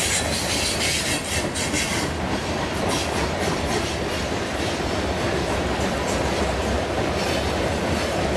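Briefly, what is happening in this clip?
Freight cars of a passing CSX train rolling by on a curve.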